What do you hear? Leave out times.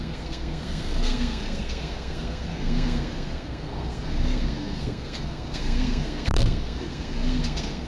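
Fire engine's engine idling, a steady low rumble.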